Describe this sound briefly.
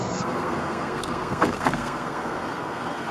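Car driving, heard from the dashcam inside the cabin.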